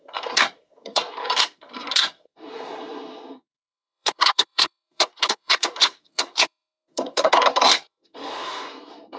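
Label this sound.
magnetic balls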